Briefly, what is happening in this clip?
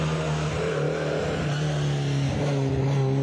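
Rally car engines revving hard, the pitch climbing and dropping again and again with gear changes and lifts as a car approaches and slides past.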